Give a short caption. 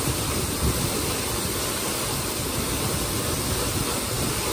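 Waterfall pouring into its plunge pool: a steady rushing of falling water.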